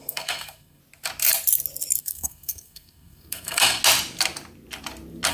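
Sharp clicks, a handful irregularly spaced, from the plastic switches on a Kawasaki Ninja 500R's left handlebar being worked, with light jangling of keys.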